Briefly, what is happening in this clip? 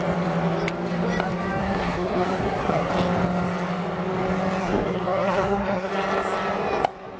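British Touring Car Championship racing cars' engines running hard through a bend, several cars passing one after another so the engine notes rise and fall without a break.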